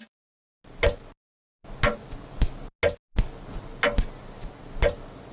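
A clock ticking faintly, about once a second, with a few fainter clicks between the ticks.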